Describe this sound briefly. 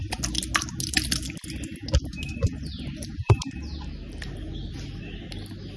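Spoon and bowl clicking and knocking as a thick egg filling is spooned onto shredded chicken on bastilla pastry.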